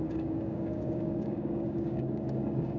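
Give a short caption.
Steady running noise inside a JR Hokkaido KiHa 281 series diesel express railcar: the diesel engine's drone and the rumble of the wheels on the rails, with engine tones that climb slowly in pitch several times.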